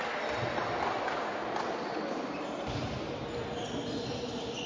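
Volleyball being played in a gym: scattered ball hits and bounces over a steady background of voices in the hall.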